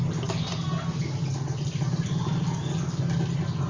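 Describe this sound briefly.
Tea and agar-agar mixture heating in a saucepan on a gas stove, bubbling with small scattered pops and ticks, over a steady low hum.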